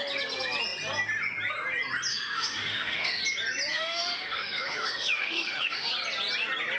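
Several caged white-rumped shamas (murai batu) singing loudly at once in a dense, unbroken chorus of overlapping whistles, rapid chattering phrases and sharp calls.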